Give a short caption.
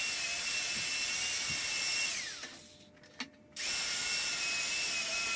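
Angle grinder started up and run against the rough barn-beam wood, grinding off dirt and rotten wood.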